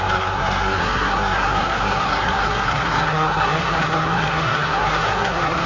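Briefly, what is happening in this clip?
Honda Interceptor 700's V4 engine running at a steady cruise.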